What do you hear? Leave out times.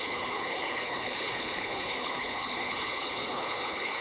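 Boeing 777F's GE90 turbofan engines at taxi power as the freighter taxis past: a steady jet whine over a broad rush of engine noise.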